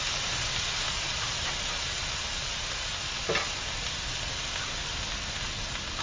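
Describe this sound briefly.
Pieces of smoked monitor lizard frying in oil in a wok over a wood fire: a steady sizzle, with a few sharp knocks of the spatula against the wok as the meat is stirred.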